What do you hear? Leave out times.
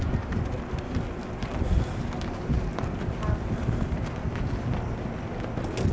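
Wind buffeting a handheld camcorder's microphone on an open ship's deck.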